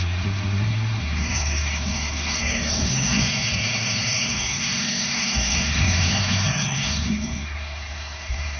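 A Dremel rotary tool with an abrasive cutoff wheel whines at steady speed while it cuts through a model railroad rail. Loud grinding hiss from the wheel biting the metal runs from about one and a half seconds in to about seven seconds, then eases off.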